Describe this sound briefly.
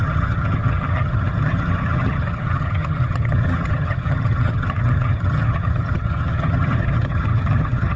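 Honda GX160 single-cylinder four-stroke kart engine running hard at racing speed, heard from on board the kart, with a loud, fairly steady engine note.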